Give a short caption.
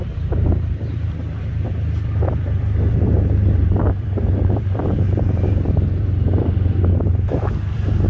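Steady low rumble of a car driving along a street, heard from inside the car: engine and tyre noise.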